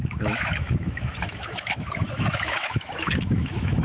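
Wind buffeting the microphone in gusts, with water sloshing against a wooden outrigger boat.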